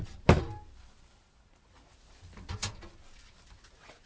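Knocks: two sharp ones about half a second apart, then a few smaller ones near three seconds in.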